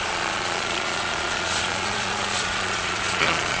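Electric water pump of an aquaponics system running, a steady hum with water flowing through the tanks.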